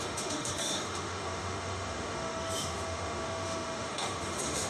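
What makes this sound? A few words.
sheet metal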